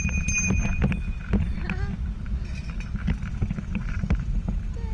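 Wind buffeting the microphone and the rumble and rattle of a moving bicycle, with a bicycle bell ringing once at the very start and fading over a second or so.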